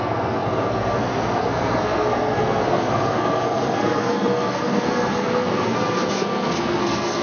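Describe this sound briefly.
Steel wheels of an NJ Transit commuter train squealing as the train rolls on a curved track.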